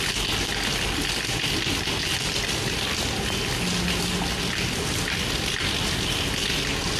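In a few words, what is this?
outdoor ambience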